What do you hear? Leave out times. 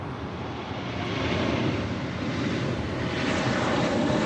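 Airbus A380's four jet engines at takeoff power during the takeoff roll and lift-off, a steady rumble that grows steadily louder.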